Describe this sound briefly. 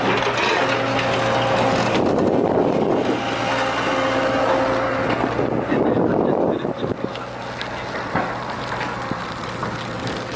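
Wind buffeting the microphone, with an engine running underneath as a steady low hum and scattered knocks and clicks.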